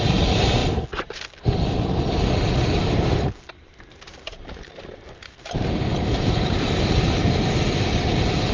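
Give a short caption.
Propane burner of a large hot-air balloon firing in repeated blasts.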